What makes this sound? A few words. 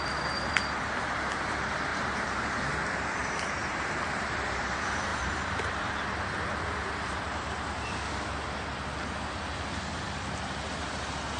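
traffic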